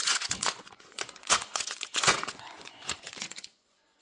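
Wrapper of a hockey trading-card pack being torn open and crinkled by hand, a dense crackle that stops abruptly shortly before the end.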